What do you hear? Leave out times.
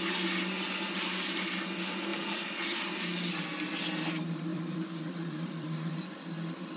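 Plastic cabinet parts of a top-loading washing machine being handled and unclipped: scattered clicks and knocks over a steady low hum.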